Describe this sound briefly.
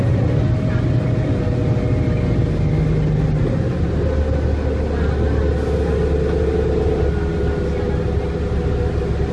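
Detroit Diesel Series 50 engine of a 1995 New Flyer D40LF bus running as the bus drives, heard from inside the passenger cabin.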